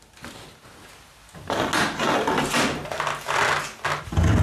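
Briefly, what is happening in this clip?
Metal scooter parts being handled and moved: scraping and clanking of the engine and frame.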